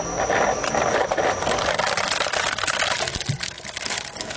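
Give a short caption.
Twin-shaft shredder crunching a hard plastic toy motorcycle between its toothed rotors, a dense run of cracking and snapping plastic.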